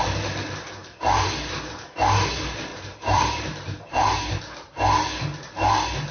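Sewing machine stitching a garment's hem in short repeated runs, about one a second, each starting sharply and fading away.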